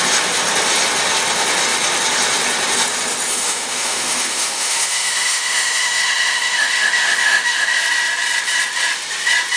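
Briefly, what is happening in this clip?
Bandsaw cutting through a fresh ash log, slicing a slab off its back, with the dust extractor running. The cut goes on steadily.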